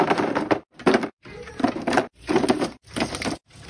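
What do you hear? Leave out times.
Metal slotted skimmer scraping and knocking against boiled eggs and the basin as eggs are scooped from water: a run of short knocks and scrapes, each cut off by a dead gap.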